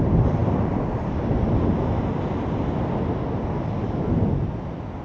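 Wind buffeting the microphone over the steady wash of surf breaking on a sandy beach.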